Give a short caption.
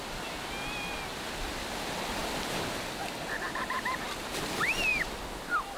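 Ocean surf breaking and washing up a sandy shore, a steady rushing noise.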